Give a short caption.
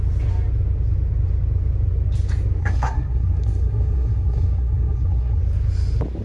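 Loud, steady low rumble of a ferry under way, heard on its open outer deck.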